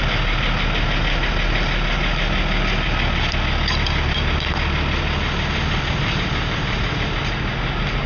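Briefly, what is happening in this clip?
Refrigerated box truck running at a steady idle.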